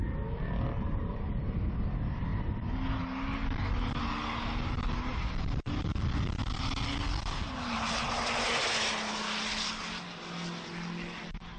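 Turbo-diesel drag-racing truck engine running loud, its pitch rising and falling as it revs. A loud rushing hiss swells over it from about seven and a half to nine and a half seconds in.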